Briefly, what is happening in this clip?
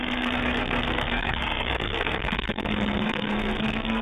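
A sportbike engine runs hard at track speed under heavy wind rush, its note shifting as the rider works the throttle.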